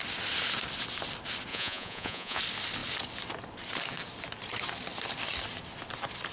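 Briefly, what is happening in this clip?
Paper rustling and crinkling as coffee-dyed tags, ephemera and journal pages are handled and turned, with irregular light flicks and taps.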